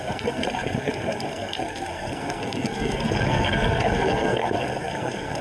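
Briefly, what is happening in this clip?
Scuba diver breathing through a regulator, heard underwater.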